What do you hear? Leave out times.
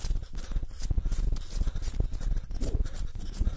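Someone running over dead leaves and undergrowth, breathing hard, with quick repeated rustling strokes. A constant low rumble from wind and handling noise on the handheld camera's microphone runs under it.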